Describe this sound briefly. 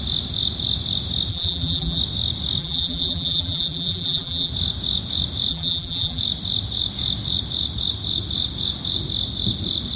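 Chorus of crickets.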